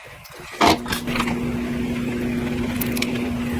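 A single sharp click about half a second in, then a faint steady low hum with a few small ticks from hands working at the bench.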